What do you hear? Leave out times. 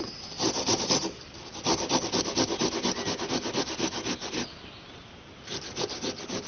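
Onion being grated on a metal box grater: a long run of rapid, even rasping strokes.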